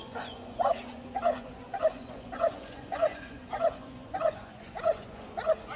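A dog barking over and over at a steady pace, about one and a half short barks a second.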